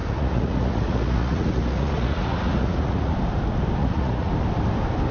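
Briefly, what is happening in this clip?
Wind rushing over the camera microphone on a moving scooter, with the scooter's engine running underneath; steady and loud throughout.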